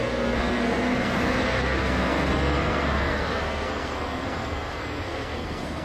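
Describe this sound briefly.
Steady road and traffic noise heard from an open-sided shuttle cart riding along a street beside a bus and other cars.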